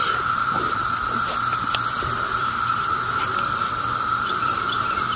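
A dense chorus of cicadas, droning steadily as one unbroken high hum.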